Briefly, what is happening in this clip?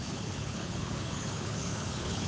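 A motor vehicle passing.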